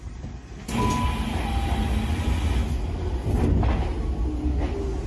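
Shizuoka Railway electric train running on the rails, a steady low rumble that steps up suddenly about a second in and stays louder.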